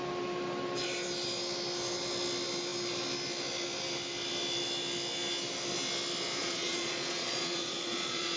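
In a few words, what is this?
table saw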